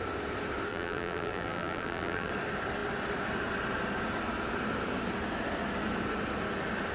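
A 2010 Audi A6 3.0T's supercharged V6 idling steadily.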